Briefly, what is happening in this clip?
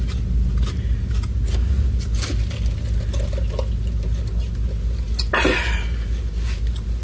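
Table knife spreading and scraping thick icing over a cookie cake on a metal baking pan: soft, uneven scrapes and light ticks over a steady low hum.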